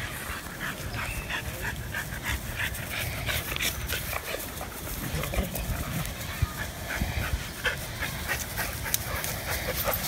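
Golden Retriever puppy panting in quick, even breaths.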